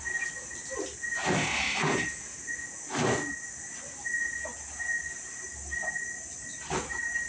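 Wet laundry being wrung and handled by hand over a plastic bucket: a few soft swishes and splashes of water, a second or more apart.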